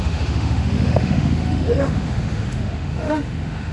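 A steady low rumble runs under a man's few short words.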